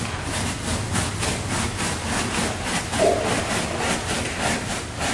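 Hand scrubbing brush rubbing over wet plush fabric in quick, even back-and-forth strokes, about four or five a second.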